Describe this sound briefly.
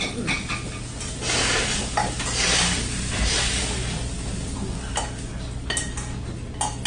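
Chopped onions sizzling in a little oil in a frying pan as they are stirred, with scrapes and sharp clinks of a utensil against the pan.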